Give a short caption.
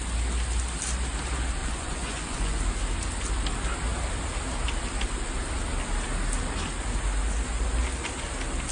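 Garden hose spraying a jet of water upward that splashes back down onto a tiled patio and plants, a steady rain-like spatter of falling water.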